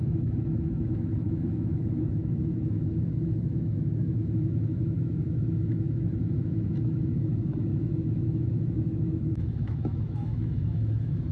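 Jet airliner cabin noise heard at a window seat in flight: a loud, steady, low rumble of engines and rushing air, with a faint click near the end.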